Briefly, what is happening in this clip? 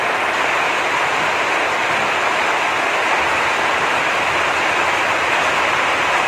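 Heavy rain falling, a steady even hiss with no breaks.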